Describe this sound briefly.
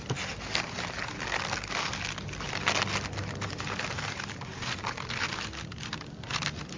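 Paper gift bag and red gift wrapping being opened and unwrapped by hand: irregular rustling and crinkling of paper.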